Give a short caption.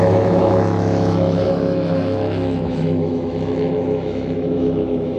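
Cigarette Top Gun 38 offshore powerboat's engines running at high speed as it passes, a steady multi-toned engine note with a rush of water and spray.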